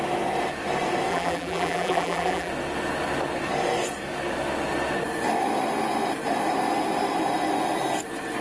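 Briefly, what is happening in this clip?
Drill press running with its bit cutting into a metal flange plate: a steady motor whine under the grinding of the cut.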